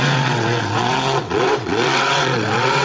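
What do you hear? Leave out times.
Monster truck engine revving hard again and again, its pitch swooping up and down with each burst of throttle, with several abrupt breaks in the sound.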